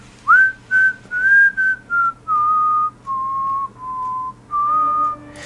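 A person whistling a slow tune: a run of held notes that step down in pitch, then one higher note near the end.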